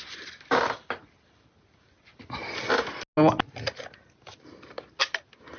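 Paper-crafting handling noises: card stock rustling and sliding on the work surface, with a few light clicks and taps of a clear acrylic stamp block on the table.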